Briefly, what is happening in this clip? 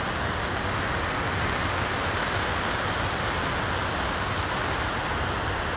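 RS-25 liquid-hydrogen/liquid-oxygen rocket engine firing steadily in a hotfire test: a continuous, even rushing noise that does not change.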